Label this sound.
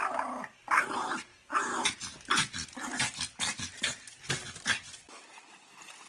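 dog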